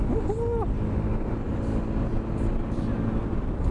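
Motorcycle engine running steadily while under way, with road and wind noise. A short pitched sound rises and falls about half a second in.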